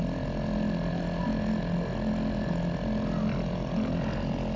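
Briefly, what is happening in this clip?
A bumper boat's motor running steadily and close up, a constant low hum.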